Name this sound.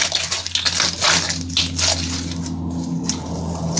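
slime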